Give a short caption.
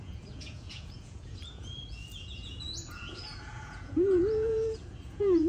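Birds chirping.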